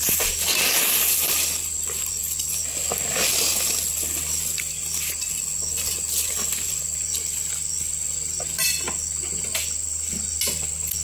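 Steady high insect chirring, with a rustling burst about half a second in and a couple of sharp knocks later on.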